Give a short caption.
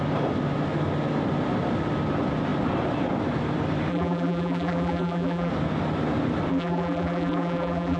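Train running along the track at speed, heard from the front cab: a steady rumble and rail noise.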